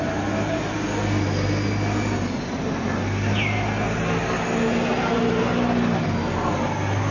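Motor vehicle engine running, a steady low hum whose tones shift a little. A short falling high-pitched chirp sounds about halfway through and again near the end.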